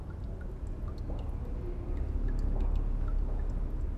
Saint-Josse-ten-Noode, Belgium - A dripping tap
At the end of the big glasshouse, just above one of the nice indoors pools, there is a dripping tap. So nice to listen to a tiny sound in this place full of massive sounds. Recorded just with EDIROL R-09.